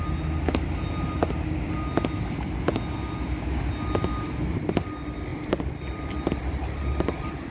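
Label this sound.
truck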